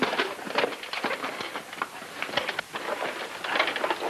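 A rapid, irregular run of knocks and clatters over steady soundtrack hiss.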